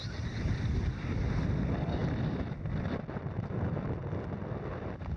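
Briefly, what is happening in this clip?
Strong wind buffeting the microphone over surf breaking and churning against the base of a coral limestone sea cliff.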